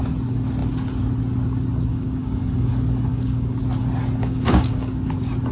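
Room tone with a steady low hum, broken by faint handling ticks and one short knock about four and a half seconds in as a sneaker is turned over in the hands.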